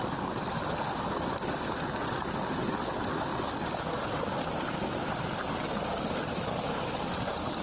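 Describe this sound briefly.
Tubewell water gushing out of a pipe and rushing along an earth irrigation channel in a steady, loud rush. The tubewell is driven by a tractor running at low revs, and its engine sits under the water noise.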